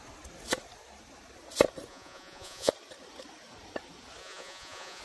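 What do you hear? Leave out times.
Cleaver chopping a red onion against a wooden bowl.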